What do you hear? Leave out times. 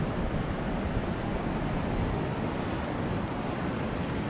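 Steady wind noise on the microphone over water washing along a kayak on a slow river.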